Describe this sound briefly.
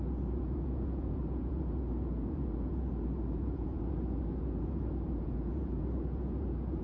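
Steady cabin noise of a Boeing 737-700 in flight: its CFM56-7B engines and the rushing airflow make a constant deep rumble with no change in pitch or level.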